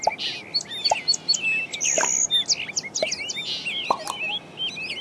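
A dense chorus of songbirds chirping and trilling, many short high calls overlapping; the same stretch of calls repeats about every three seconds.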